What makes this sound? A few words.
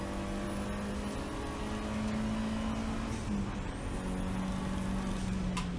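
car engine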